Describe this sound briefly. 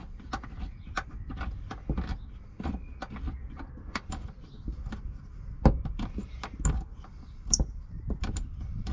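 Hand tools clinking and knocking on metal under a car while the prop shaft hanger bolt is undone, in a steady run of irregular clicks with a few louder knocks.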